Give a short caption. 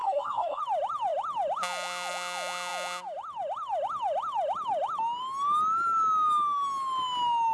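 Star 266 fire engine's siren with its horn.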